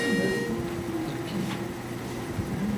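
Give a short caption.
A pitch pipe sounding one steady, reedy note to give the starting pitch.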